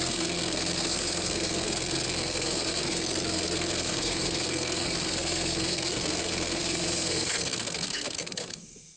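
Old film projector running: a steady mechanical whir and clatter with a low hum. About seven and a half seconds in, the hum stops, a few clicks sound, and the running dies away over about a second and a half.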